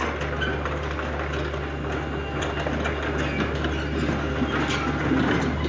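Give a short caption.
Hitachi Zaxis 48U mini excavator's diesel engine running with a steady hum as the machine travels on its rubber tracks, with irregular clanking and rattling from the undercarriage.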